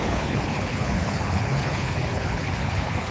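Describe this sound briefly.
Sports car engines running and revving as several cars drive past one after another.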